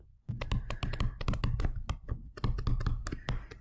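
A pen or stylus tapping and clicking on a tablet screen while handwriting a word, in rapid, irregular clicks.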